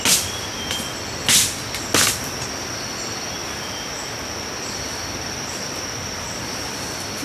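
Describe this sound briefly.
A steady high-pitched insect drone, with sharp knocks of a machete blade chopping wooden sticks.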